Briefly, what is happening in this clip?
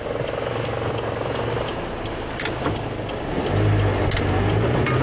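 A car's engine and tyre noise heard from inside the cabin.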